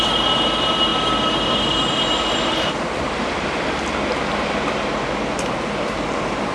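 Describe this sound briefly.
Steady rushing background noise.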